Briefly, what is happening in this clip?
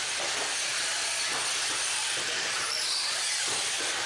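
Radio-controlled race cars running on an indoor dirt track: a steady hiss.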